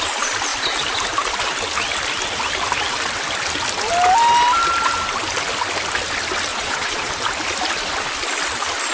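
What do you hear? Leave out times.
Steady rushing and trickling of a flowing stream, with birds calling over it.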